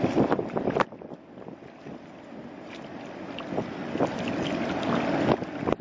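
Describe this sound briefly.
Wind buffeting the microphone in uneven gusts.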